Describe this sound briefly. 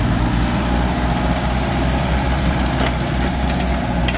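Doosan mini excavator's diesel engine running steadily as it digs and loads soil, with a few sharp knocks from the work.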